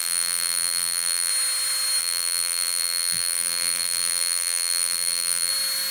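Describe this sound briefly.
Handheld Dremel rotary tool with a small abrasive cut-off disc grinding through the thin steel case of a mortise lock: a steady high motor whine over a harsh grinding hiss. The pitch sags as the disc bites into the metal and climbs back as it eases off.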